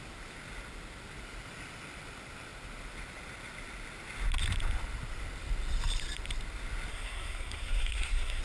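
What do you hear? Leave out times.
Water sloshing and wind on the microphone while an angler fights a fish on a bent rod.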